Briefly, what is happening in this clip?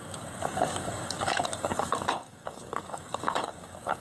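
A dog gnawing a bone: irregular crunching and cracking bites in quick clusters, with a few short pauses.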